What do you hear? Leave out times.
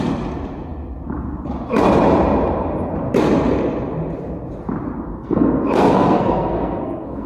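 Tennis rally.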